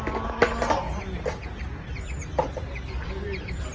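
Chickens clucking, with one drawn-out call in the first second and a couple of sharp clucks. Small birds chirp faintly.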